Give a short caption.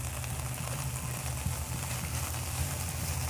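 Bagoong (shrimp paste) sautéing with onion and garlic in a nonstick frying pan: a steady sizzle, with a slotted spatula stirring and scraping the pan, over a steady low hum.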